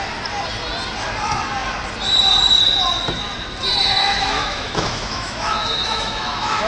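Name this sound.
whistle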